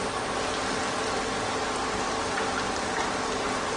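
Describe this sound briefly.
Boondi (drops of gram-flour batter) frying in hot desi ghee, a steady sizzling and bubbling.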